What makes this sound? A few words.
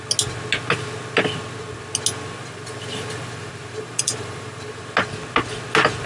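computer mouse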